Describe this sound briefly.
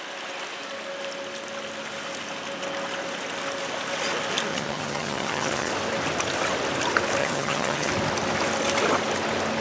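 Waterfront ambience: a steady wash of water and light wind noise, with a faint, steady hum underneath, growing gradually louder.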